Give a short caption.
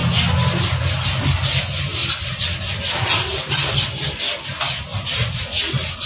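Scraping, rubbing and clicking of a Hero Splendor Plus motorcycle engine's metal casing being handled and shifted on a workbench during assembly.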